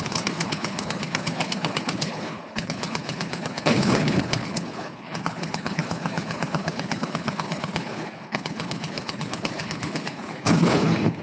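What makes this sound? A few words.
machine gun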